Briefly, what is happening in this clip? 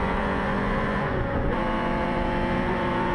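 Porsche 911 RSR's air-cooled flat-six racing engine heard from inside the car, pulling hard with its note climbing steadily.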